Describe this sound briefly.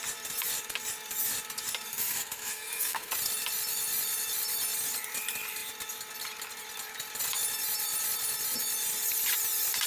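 Small handwork sounds of painter's tape being handled and trimmed with scissors: scattered clicks and rustles.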